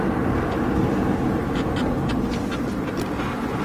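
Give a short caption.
Steady road and engine noise of a car driving, heard from inside the cabin.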